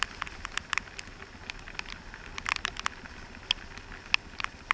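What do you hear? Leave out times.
Dirt bike ridden along a muddy, rutted track: a low rumble with frequent, irregular sharp clicks and ticks.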